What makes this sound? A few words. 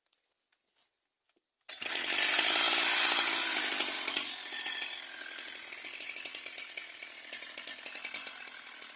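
chainsaw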